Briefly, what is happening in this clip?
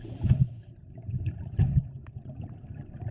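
Scuba diver breathing through a regulator underwater.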